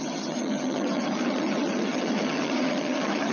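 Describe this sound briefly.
Diesel engine of a Kobelco SK-series excavator running steadily, a constant mechanical drone with a steady hum.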